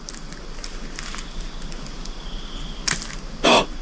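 Near-quiet night woods with faint scattered ticks, then a sharp click about three seconds in and a brief, louder rustling scuff just after it.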